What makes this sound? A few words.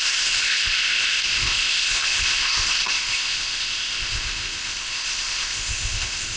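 skis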